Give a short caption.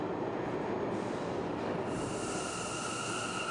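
Bombardier R179 subway train pulling out of the station and accelerating: a steady rumble of wheels on rail.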